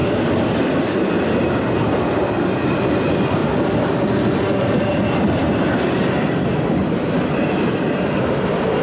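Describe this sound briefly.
Double-stack intermodal freight train rolling past close by: a loud, steady rumble and rattle of wheels and cars on the rails.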